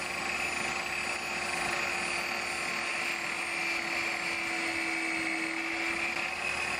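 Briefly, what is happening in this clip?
A Chicago Electric 15-amp, 10-inch table saw runs at a steady pitch with its blade spinning while a pine board is pushed through.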